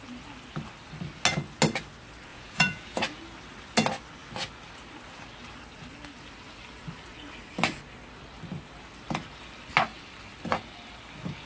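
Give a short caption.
Stir-fried anchovies with shishito peppers and yellow bell pepper sizzling steadily in a frying pan, with frequent sharp knocks and scrapes as a spatula stirs them against the pan.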